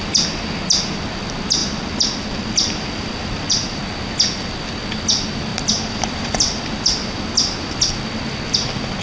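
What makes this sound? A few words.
animal call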